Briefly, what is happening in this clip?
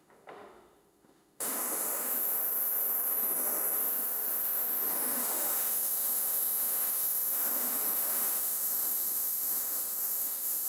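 Gas welding torch flame burning with a steady hiss while aluminium body panels are welded.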